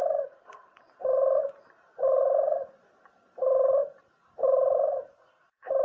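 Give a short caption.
Collared doves cooing.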